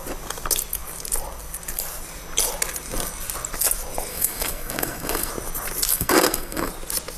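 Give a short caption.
Close-miked eating sounds: biting into and chewing soft bread rolls with a baked crust, with many short crackles and wet mouth clicks.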